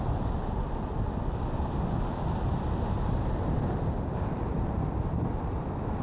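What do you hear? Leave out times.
Wind rushing over the microphone in flight under a paraglider.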